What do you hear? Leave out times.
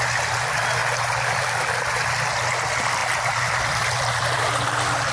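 Steady running water, like a stream or trickle, with a steady low hum underneath.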